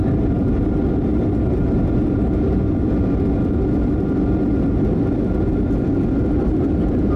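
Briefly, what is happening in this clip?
Steady engine and airflow noise inside the cabin of a Boeing 757-300 airliner coming in to land.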